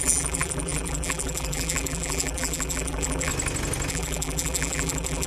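Toyota Hilux single cab 3.0 diesel engine idling steadily with an even clatter, heard close from the open engine bay.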